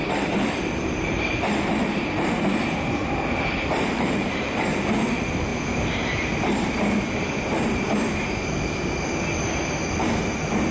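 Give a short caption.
Moscow metro train arriving and running along the platform.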